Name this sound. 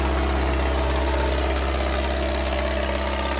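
tractor engine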